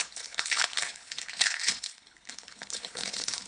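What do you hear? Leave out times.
Sheets of a 12x12 scrapbook paper pad being handled and leafed through: repeated rustling and crinkling of paper in a series of short bursts.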